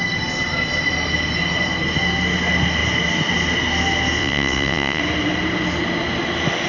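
Kaohsiung MRT electric train pulling out past the platform end into the tunnel. A steady high electric whine rides over a low rumble, and a lower motor tone rises in pitch as the train gathers speed.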